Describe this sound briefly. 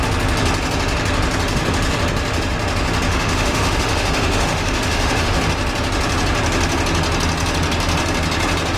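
The ferry Queen of Surrey's sundeck bench seats making a strange noise: a fast, continuous buzzing rattle over the ship's steady low engine hum.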